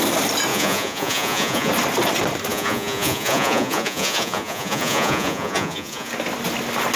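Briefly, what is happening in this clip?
Rear-loading garbage truck's compactor crushing old wardrobe panels in the hopper: wood and fibreboard cracking and splintering with repeated sharp snaps and knocks, over a steady machine hum.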